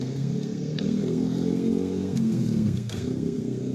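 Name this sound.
vehicle engine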